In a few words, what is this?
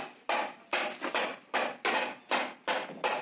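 iron bar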